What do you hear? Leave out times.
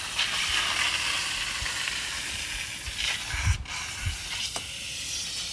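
Water running from a garden hose, flushing out a wild boar's intestines.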